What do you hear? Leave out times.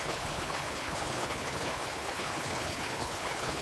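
Steady, even rain-like hiss that holds unchanged throughout, with no other distinct sounds.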